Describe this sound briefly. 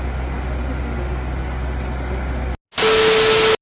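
A steady low rumble, cut off by a brief loud burst of TV-static hiss with a steady beep.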